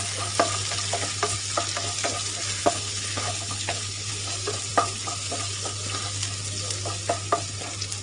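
Sliced shallots sizzling in coconut oil in a nonstick kadai, sautéing until they wilt, while a wooden spatula stirs them with frequent irregular scrapes and taps against the pan.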